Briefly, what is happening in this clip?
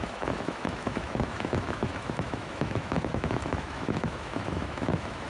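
Rain falling steadily on wet paving and trees, with many sharp single drops striking close by.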